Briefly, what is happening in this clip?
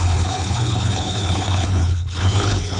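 DeWalt cordless drill with a spade bit boring a hole through a pressure-treated 2x8 board.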